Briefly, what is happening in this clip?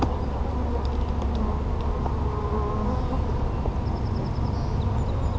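Honey bees buzzing in numbers around an opened hive: a steady hum with a few light clicks and knocks.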